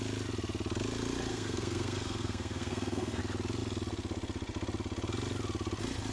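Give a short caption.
Kawasaki KLX230SM's air-cooled single-cylinder four-stroke engine running through a Delta Barrel4-S aftermarket muffler as the bike rides over loose gravel.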